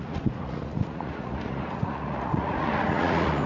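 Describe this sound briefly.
Street traffic.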